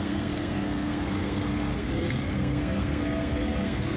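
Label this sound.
engine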